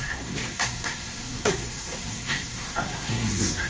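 Classroom background while students work a problem: faint, indistinct voices and a few sharp light clicks and taps over a steady low hum.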